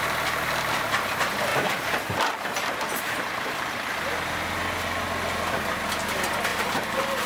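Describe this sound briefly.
An engine running steadily, with indistinct voices and scattered clicks and knocks over it.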